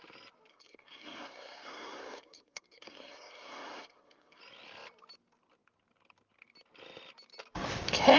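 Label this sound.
sewing machine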